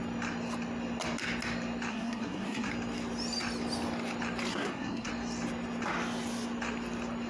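Handling of a large plastic cooking-oil bottle: a few scattered knocks and clunks as it is set down and stowed in a kitchen cupboard, the two loudest past the middle, over a steady low hum.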